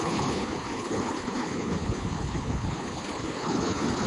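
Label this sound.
ocean waves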